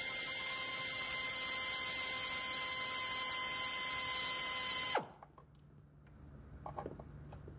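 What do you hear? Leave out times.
Power drill spinning out an intake manifold bolt.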